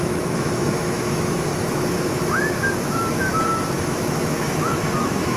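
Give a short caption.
Steady industrial machinery noise on a PC strand production floor.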